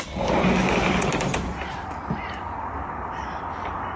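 Metal handle of a uPVC window being worked by hand: a few sharp clicks and rattles over a rustling noise in the first two seconds, followed by a quieter steady background hiss.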